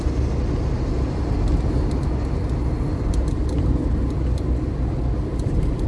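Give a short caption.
Car driving at highway speed, heard from inside the cabin: a steady low rumble of engine and tyres on the road.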